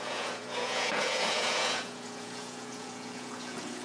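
Water circulating through an aquarium's overflow and sump, with a steady low hum from the return pump. About a second in there is a sharp knock inside a brief louder rush, after which the flow settles to a steady rush.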